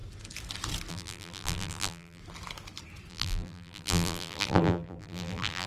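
Plastic packaging crinkling and coils of bonsai wire knocking as they are handled and set down, in irregular rustles and clicks, with a few louder thunks about four and a half seconds in.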